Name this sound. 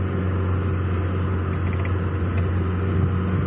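car engine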